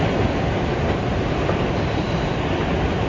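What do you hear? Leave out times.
Street traffic rumble fading in.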